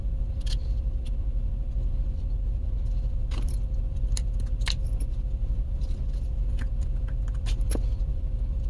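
Scattered light clicks and clinks of small metal transmission gears and parts being handled and set down on a bench as a Traxxas E-Revo 2.0 transmission is taken apart, the sharpest about three and a half to four and a half seconds in and again about seven and a half seconds in, over a steady low hum.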